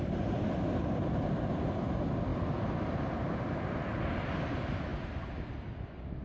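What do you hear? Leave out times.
Surf breaking and washing up the beach.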